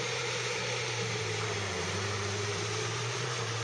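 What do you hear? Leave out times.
Quad ATV engines running steadily and loudly, their pitch wavering slightly as they idle.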